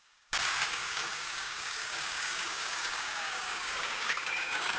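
Small steel family roller coaster train rolling and clattering along its track, starting suddenly under half a second in as a steady rushing rattle. A brief high squeal comes about four seconds in.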